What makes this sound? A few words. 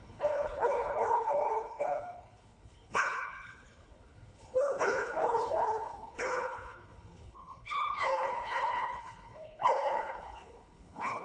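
dog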